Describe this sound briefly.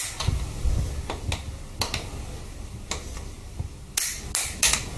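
Socket ratchet clicking in short runs on the bolts of a Harley-Davidson transmission clutch release cover as they are snugged down, with sharp single metal clicks between the runs.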